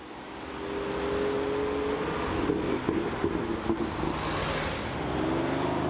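Performance car engines accelerating away through the exhausts, pitch rising as they rev, with a few sharp exhaust pops around the middle and another engine revving up near the end. The first is a BMW M2's turbocharged straight-six pulling away.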